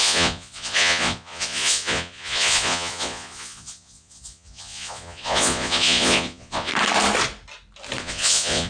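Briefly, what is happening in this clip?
Crunchy slime squeezed and kneaded by hand.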